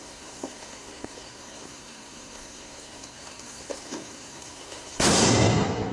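A salute-type firecracker goes off with a single loud bang about four and a half seconds in, the sound dying away over a second and a half or so.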